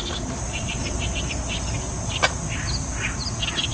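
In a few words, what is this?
insects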